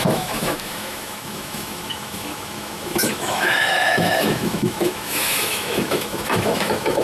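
A lightweight shower base being handled and worked free of its board platform: two sharp knocks at the start, a scraping rub a few seconds in, and scattered clicks and taps near the end.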